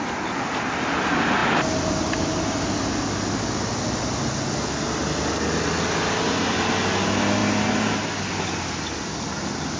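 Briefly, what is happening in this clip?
Road traffic going by on a roadside.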